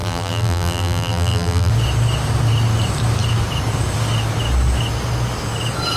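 Cricket chirping in short, evenly repeated pulses over a steady low hum. A steady high-pitched tone comes in near the end.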